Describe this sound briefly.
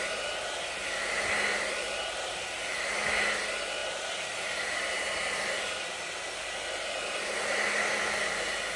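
Hand-held hair dryer blowing steadily over a glass plate to dry a freshly brushed coat of sealer, its rush of air swelling and dipping slightly as it is swept about.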